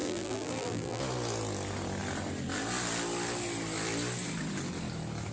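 Motorcycle engines revving and running as the bikes ride past, pitch rising and falling with the throttle.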